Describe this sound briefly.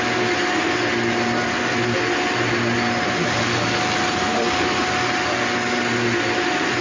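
Shark upright vacuum cleaner running steadily, a hissing rush of air over a motor hum and whine, as it sucks up loose pet bedding from a carpet.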